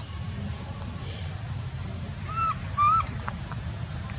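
Two short, high calls from a macaque monkey, each rising then falling in pitch, about half a second apart, over a steady low background rumble.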